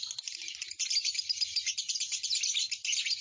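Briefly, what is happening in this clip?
Caged lovebird chattering in a long, very rapid trill of high chirps. The chattering starts and stops.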